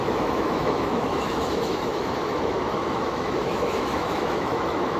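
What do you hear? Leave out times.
Passenger coaches of an express train running past on the rails.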